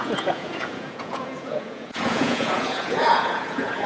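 Indistinct voices and background chatter with no clear words, faint at first, then louder after an abrupt change about two seconds in.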